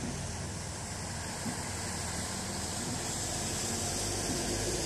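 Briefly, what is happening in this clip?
A street sweeper truck's engine running and cars driving through deep standing water.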